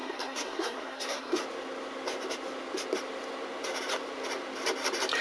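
Marker pen writing on paper: a faint run of short, scratchy strokes as an algebraic expression is written out.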